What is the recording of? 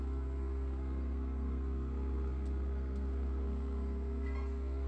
Sound effects > Other mechanisms, engines, machines
The sound at #0:11 is just the thing plinging to say its all warmed up. Yes we got a new one